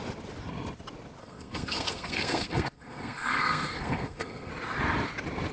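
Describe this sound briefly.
Scalpel blade drawn along a steel rule, slicing sticky-backed abrasive sharpening sheets into strips on a cutting mat: a series of faint scratchy strokes.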